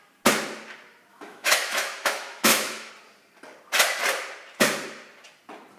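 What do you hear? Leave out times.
Nerf Recon CS-6 spring-powered dart blaster being primed and fired over and over.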